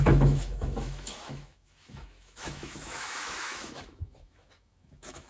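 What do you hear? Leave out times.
Packing material in a cardboard box being handled.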